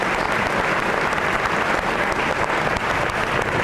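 Sustained applause from a large seated audience, many hands clapping at once in a dense, steady patter that echoes in a large hall.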